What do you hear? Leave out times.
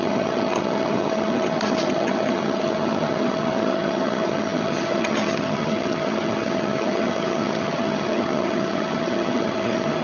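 A steady hum made of a few fixed tones over a constant hiss, with a few faint ticks.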